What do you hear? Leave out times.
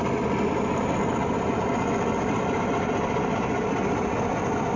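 Recorded Sulzer 12LDA28 diesel engine sound of a Class 47, played by a DCC sound decoder through an O gauge model's speaker.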